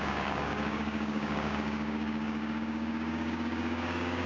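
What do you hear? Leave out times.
Polini Thor 202 single-cylinder two-stroke paramotor engine and propeller running steadily in flight, its pitch dipping briefly a few times as the throttle is eased and opened again.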